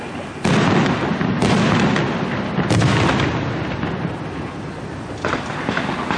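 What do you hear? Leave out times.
Fireworks display.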